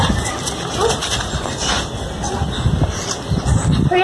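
A short cry right at the start, then a lower stretch of faint low thumps and scuffling.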